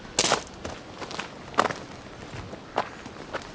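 Footsteps of a man walking on a gravel path, a series of single crunching steps at a steady walking pace.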